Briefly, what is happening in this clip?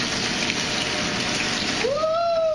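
Steady rushing noise of a commercial kitchen.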